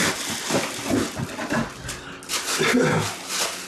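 Plastic bag and cardboard box rustling as a football helmet is lifted out of its packaging, with a couple of short vocal sounds about a second in and near three seconds in.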